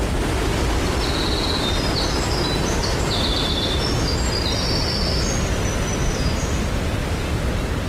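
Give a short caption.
Winter wren singing.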